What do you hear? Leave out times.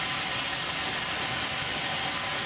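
1898 Blanc-Misseron steam locomotive heard from its footplate while under way: a loud, steady hiss and running noise with no breaks.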